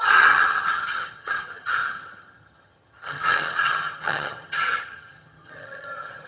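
Sabre fencing action: quick sabre blade contacts and footwork on the piste, in two bursts of four or five sharp strikes with a short pause between.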